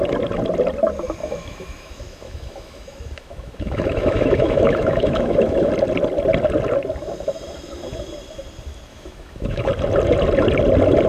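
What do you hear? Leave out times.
A scuba diver breathing through a regulator, heard underwater.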